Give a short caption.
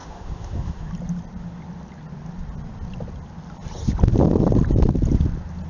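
Canoe being paddled: paddle strokes and water movement along the hull, with wind rumbling on the microphone.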